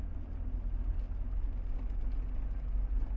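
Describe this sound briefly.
A road vehicle driving: steady low rumble of engine and tyres on the road.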